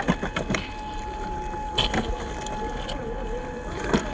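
HG P408 Humvee RC off-road truck, with its stock 550 electric motor, driving over rough ground. A quick run of knocks and clatters comes in the first second, with single knocks about two seconds in and near the end, over a thin steady whine.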